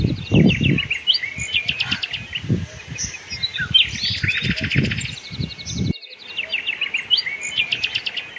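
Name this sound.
bird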